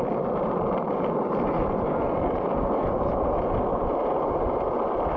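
Steady rushing noise of wind on the microphone and tyres rolling on pavement as the bicycle rides along at speed.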